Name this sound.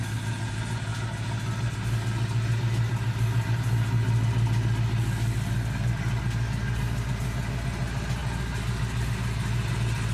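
car engine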